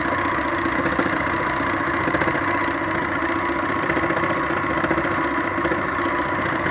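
Electric embellisher (needle-felting machine) running steadily, its needles punching up and down very fast through layered silk fabric with a fast, even mechanical rattle, felting texture into it.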